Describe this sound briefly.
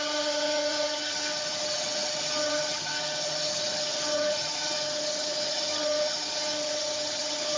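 CNC router spindle whining at a steady pitch while its bit carves a twisted rope moulding into a wooden board.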